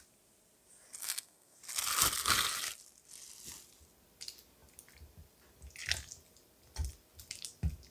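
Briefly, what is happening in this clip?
Silicone spatula mashing and stirring softened cream cheese in a glass bowl: soft squishing and scraping with many small clicks and taps against the glass.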